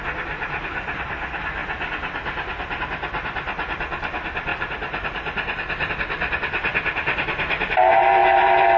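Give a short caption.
NSWGR 38 class steam locomotive chuffing with a steady, fast exhaust beat as it approaches.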